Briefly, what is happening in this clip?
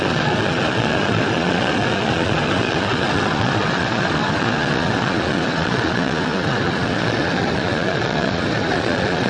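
Flash-flooding river: a torrent of muddy floodwater rushing in a steady, unbroken noise.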